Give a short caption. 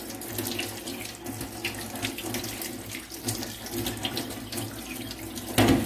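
Kitchen tap running into a stainless steel sink while a black stove part is rinsed under the stream.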